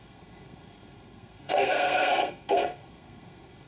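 Air traffic control radio feed: faint hiss, broken about halfway by a short burst of transmission with no clear words, then a second, shorter blip.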